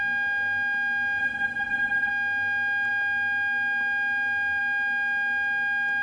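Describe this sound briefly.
A steady, unchanging high-pitched whine: one fixed pitch with overtones that never wavers, over a faint low hum.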